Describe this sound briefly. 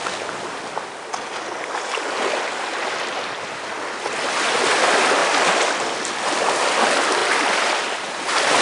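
Small waves breaking at the shoreline and washing up over a sand beach.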